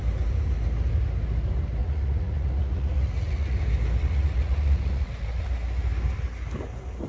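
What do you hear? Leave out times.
1980 Corvette's V8 engine idling.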